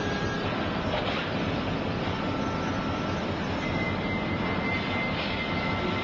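Forklift with a coil clamp running as it drives carrying a steel coil: a steady machine noise with faint high whines coming and going over it.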